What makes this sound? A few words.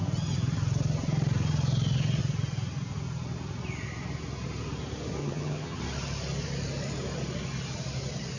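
vehicle engine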